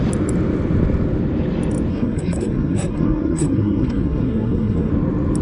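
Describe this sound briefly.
Steady wind rumble buffeting the microphone over choppy water, with a few brief higher-pitched squeaks or hisses coming and going.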